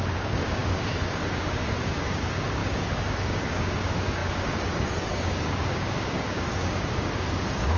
Lough gur, Co. Limerick, Ireland - Wedge tomb
This type of tomb is from the late Neolithic to Early Bronze Age, 2500 - 2000 BCE. Today, there was an awful lot of noise from a strimmer in the nearby garden. You can hear the crows protest against the motor noise.